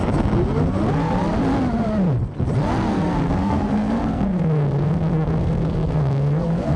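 Wizard X220 FPV racing quadcopter's electric motors and propellers whining, rising and falling in pitch with the throttle. The sound cuts back briefly about two and a half seconds in, then holds a steadier pitch.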